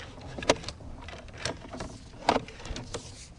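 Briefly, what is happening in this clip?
Sewer inspection camera's push rod being fed down a kitchen sink waste line: irregular clicks and knocks over a low rumble as the rod and camera head are pushed along the pipe.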